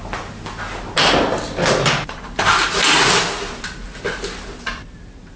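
Clunks and scraping from a stainless steel pedal bin's lid being opened and a Dyson V11 cordless vacuum being handled over it, loudest about two and a half seconds in, followed by a couple of light clicks.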